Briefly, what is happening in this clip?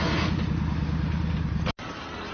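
Motorcycle engine running at highway speed with road and wind noise.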